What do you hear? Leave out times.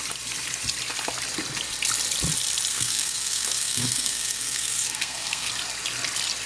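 Kitchen tap water running through a fine-mesh strainer and splashing into the sink, rinsing out blended smoothie pulp.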